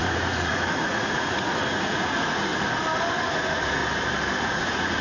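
A glassblower's gas torch burning with a steady, even rushing noise as its flame heats a gather of glass on a blowpipe.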